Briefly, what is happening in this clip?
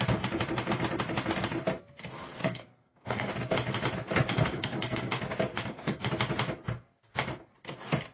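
1948 Hermes 2000 manual portable typewriter being typed on: fast runs of key strikes, the typebars hitting the platen, broken by short pauses.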